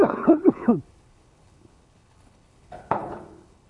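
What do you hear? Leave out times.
A man with a bad cold coughing.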